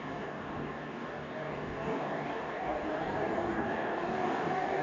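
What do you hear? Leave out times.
Metro train running alongside the platform, its electric motors' whine rising in pitch as the noise grows louder, over a steady low hum.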